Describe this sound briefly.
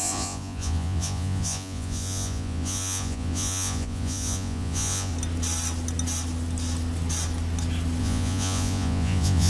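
Swiss-type CNC lathe turning a brass part: a steady spindle hum.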